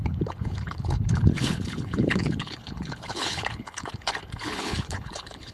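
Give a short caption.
Two piglets eating wet green mash from a trough: irregular wet slurping, smacking and chewing.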